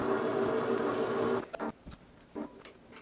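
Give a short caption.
Drill press motor running with a steady hum while drilling into an aluminum bracket.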